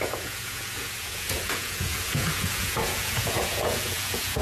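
Ground meat sizzling in a frying pan while a spatula stirs it, with a steady hiss and scattered short knocks of the utensil against the pan.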